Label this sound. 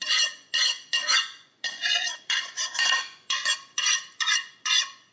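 spoon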